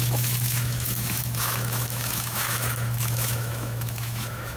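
Footsteps crunching through dry leaves and twigs on a forest floor, irregular crackles with each step, over a steady low hum.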